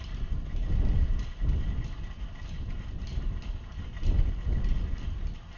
outskirts of Camacha - revolving chimney
clatter of a revolving chimney on a roof of a concrete building
Camacha, Portugal, May 2015